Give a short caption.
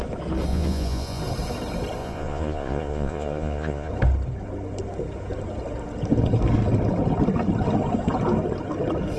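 Scuba regulator breathing picked up underwater.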